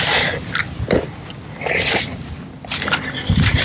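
Irregular rustling and crunching of footsteps through long grass, with a low thump near the end.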